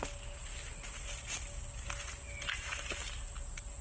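Steady high-pitched drone of insects in summer woods, with a low rumble underneath. A couple of brief clicks are heard, a small one just after the start and a sharper one about two-thirds through.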